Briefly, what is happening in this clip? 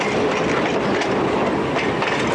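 EMD GP9 diesel locomotive blowing its chime horn for a grade crossing.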